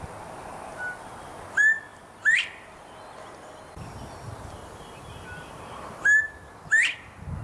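Male northern bobwhite giving its whistled 'bob-white' call twice, about four and a half seconds apart: each time a faint short note, a level whistle, then a loud, sharply rising whistle. This is the male's advertising call, which the uploader takes for a mating call.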